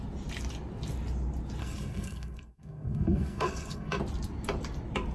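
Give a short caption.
Wooden spoon scooping thick, creamy chicken dip out of a glass mixing bowl and spreading it into a metal baking pan, with wet squishing and scraping.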